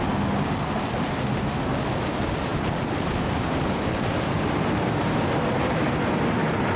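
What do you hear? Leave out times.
Street traffic.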